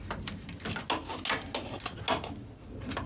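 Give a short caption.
Ratchet of a torque wrench clicking in quick, irregular runs as the lower timing-belt tensioner bolt on a Mitsubishi 4D56 diesel is tightened.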